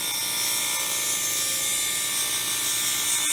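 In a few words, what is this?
table saw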